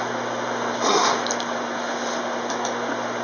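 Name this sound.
dog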